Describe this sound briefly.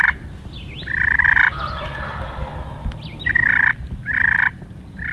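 Wild turkey gobblers gobbling at close range: about a dozen short, loud gobbles at uneven intervals.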